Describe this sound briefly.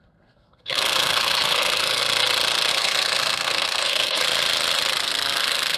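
DeWalt cordless 1/2-inch impact wrench hammering steadily on a truck's lug nut to break it loose and spin it off.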